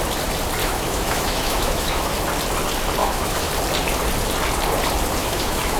Court-St.-Étienne, Belgique - A rainy day
A morning rain, near a farm called "ferme de Sart". Early in this morning, all is quiet.
Court-St.-Étienne, Belgium, 8 January 2015